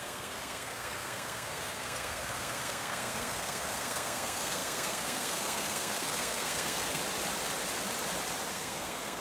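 Water from a row of fountain jets splashing into a long basin: a steady rushing splash that swells a little in the middle and eases off near the end.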